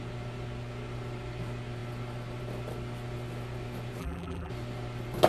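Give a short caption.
A parcel being opened with a knife.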